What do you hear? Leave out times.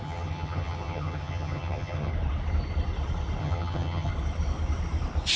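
CSX freight train passing through a road crossing, a steady low rumble.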